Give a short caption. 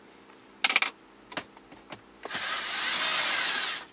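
Cordless power driver with a socket bit spinning 10 mm dash screws, the motor run in several short trigger bursts with pauses between.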